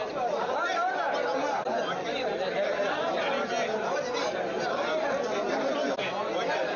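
Crowd chatter: many men talking at once in overlapping, unintelligible voices, steady throughout, in a large hall.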